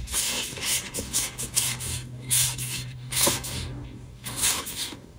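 Magic: The Gathering cards sliding against each other as they are flipped through by hand, a series of soft papery swishes about every half second.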